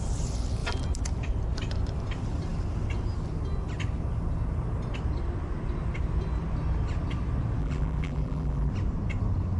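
Spinning rod and reel being fished: a brief hiss near the start, then scattered light clicks and ticks as the lure is retrieved, over a steady low rumble.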